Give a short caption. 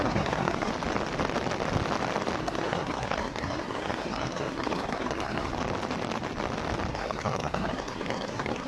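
Steady rain pattering on an umbrella overhead and on the wet ground around it, with a few sharper single ticks.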